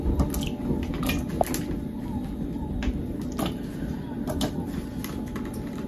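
Tomatillos being handled by hand, giving faint, scattered light clicks and knocks as the fruit bump against a plastic basket and each other.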